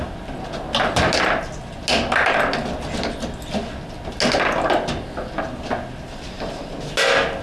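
Sharp knocks on a table football table as the rods are worked and the ball strikes the players and walls: about five hard hits with short ringing tails, the loudest near the end.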